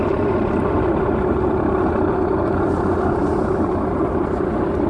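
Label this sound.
ship engine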